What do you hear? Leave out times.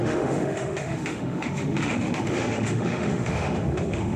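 Engine and road noise heard from inside a moving car's cabin.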